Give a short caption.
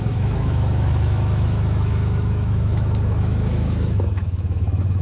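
Honda Pioneer 700 side-by-side's single-cylinder engine running steadily under way on a dirt trail.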